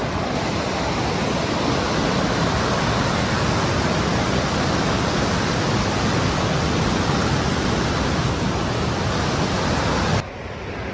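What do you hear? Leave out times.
Whitewater rapids pouring over rock ledges, a steady rush of water.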